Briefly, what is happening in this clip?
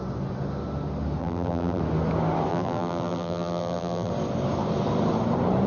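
Busy city street traffic: cars, motorcycles, vans and lorries running in slow, stop-and-go flow as a police motorcycle escort passes through.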